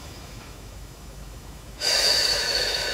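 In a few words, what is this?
breathing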